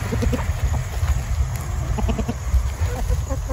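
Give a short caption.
A flock of laying hens clucking softly while pecking at feed on the ground.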